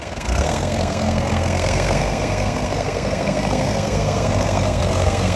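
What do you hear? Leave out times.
Mahindra 585 DI XP Plus tractor's four-cylinder diesel engine working under heavy load as it hauls a fully loaded soil trolley up a climb.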